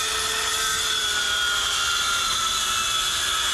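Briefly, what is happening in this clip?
Circular saw cutting across a 1-inch-thick cherry board, a steady whine whose pitch sinks slowly as the blade works through the wood.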